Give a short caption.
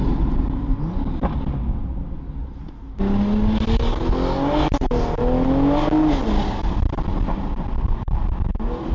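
Toyota A90 Supra with a straight-pipe titanium exhaust accelerating hard in about four pulls, the engine note rising with the revs each time and dropping off between them.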